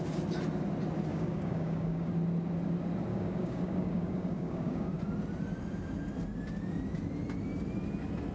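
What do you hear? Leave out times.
Airbus A319 jet engines running at taxi power, heard inside the cabin as a steady low hum with a few sharp clicks.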